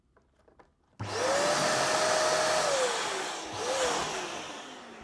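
Electric balloon inflator's blower motor switching on about half a second in and running with a steady hum while a latex balloon fills, then winding down, its pitch and level falling away over the last few seconds, with a brief blip of speed partway through.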